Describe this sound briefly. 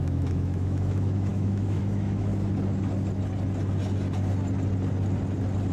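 Steady low engine drone of an amusement park train's locomotive pulling open passenger cars, heard from one of the cars as it rolls along slowly.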